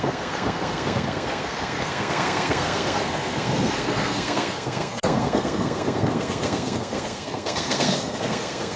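Express passenger train running at speed, heard from an open coach doorway: wheels clattering over the rail joints above a continuous rolling noise, with a brief higher hiss about seven and a half seconds in.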